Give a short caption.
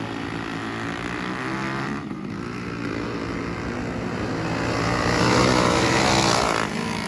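A field of dirt-oval racing karts running their small single-cylinder engines at racing speed, the engine pitch rising and falling through the corners.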